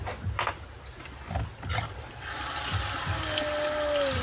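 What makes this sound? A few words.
water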